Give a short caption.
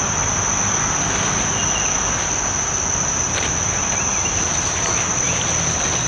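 Insect chorus: a continuous high-pitched drone holding one steady note, over an even background hiss, with a couple of brief clicks.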